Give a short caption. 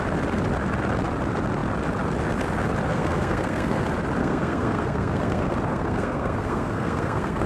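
Steady rush of wind and road noise on the camera's microphone from riding a motorcycle at speed, with no clear engine note standing out.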